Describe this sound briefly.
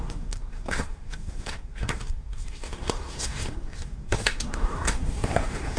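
Paper and thin cardboard being handled: a printed leaflet and a small product box rustle and crinkle.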